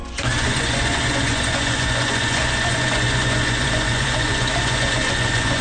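Electric food processor starting up about half a second in and running steadily with a high whine, blending crushed biscuit crumbs with melted butter for a cheesecake base.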